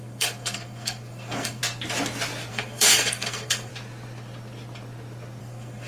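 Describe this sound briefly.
A telescope accessory tray being handled and screwed onto a tripod's leg brace: scattered rubbing, scraping and small clicks.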